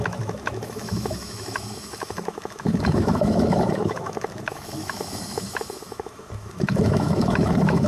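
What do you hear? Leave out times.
Scuba diver breathing underwater through a regulator: a hiss on each inhale.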